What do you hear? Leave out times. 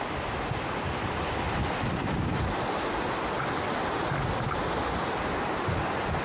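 Steady rushing noise, like wind over a microphone or running water.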